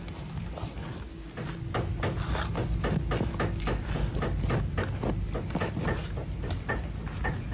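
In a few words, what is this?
soil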